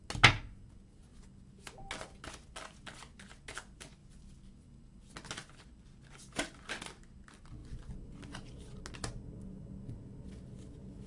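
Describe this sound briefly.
A deck of tarot cards being shuffled by hand: irregular soft flicks and slaps of the cards.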